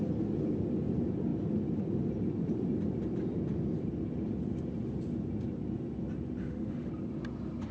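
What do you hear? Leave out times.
Inside the cabin of a JR Hokkaido 789 series electric limited express.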